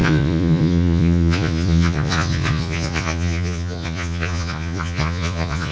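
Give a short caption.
Plastic bottle of raw-egg fertiliser mix with crushed eggshell being shaken hard by hand: the liquid sloshes and eggshell pieces make many quick clicks against the plastic.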